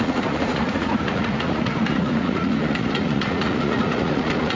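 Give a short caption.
00 gauge model train running along the track, with a steady running noise and many sharp clicks as the wheels pass over the rail joints.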